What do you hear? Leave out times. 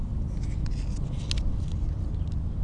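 Hands wrapping PTFE thread-seal tape onto a small brass fitting's threads: faint crinkles and scattered small clicks over a steady low background rumble.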